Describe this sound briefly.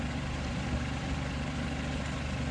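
An engine idling steadily: a low, even hum with no change in speed.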